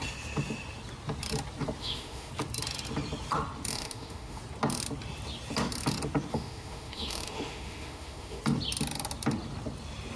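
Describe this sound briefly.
Long socket ratchet clicking.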